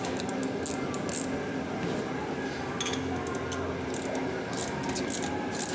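Light, irregular metallic clicks and scrapes of a socket wrench worked on a header bolt of a small-block Chevy V8, over a steady low hum.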